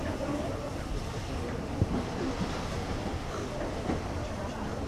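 Austerity 0-6-0 saddle tank steam locomotive running light on the next track and pulling away, with a steady hiss of steam and a single sharp knock about two seconds in.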